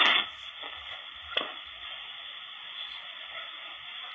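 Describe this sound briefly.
Malachite DSP SDR V5 receiver's speaker giving hiss and band noise in upper sideband as it is tuned across the 27 MHz CB band.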